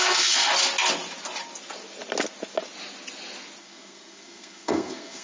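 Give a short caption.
Wooden toothpicks rustling and clattering against a perforated stainless steel washing machine drum as a toothpick-studded plasticine ball is pushed into place by hand.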